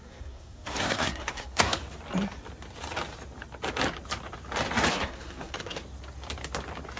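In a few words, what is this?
plastic bag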